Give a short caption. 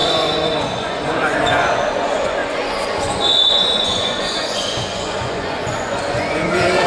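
A basketball being bounced and dribbled on a gym court, with players' and spectators' voices echoing in a large hall.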